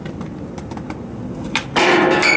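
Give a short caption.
Skateboard rolling on concrete with scattered clicks.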